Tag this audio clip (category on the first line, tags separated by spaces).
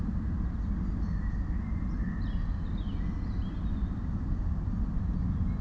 Soundscapes > Nature
alice-holt-forest phenological-recording meadow nature natural-soundscape raspberry-pi soundscape field-recording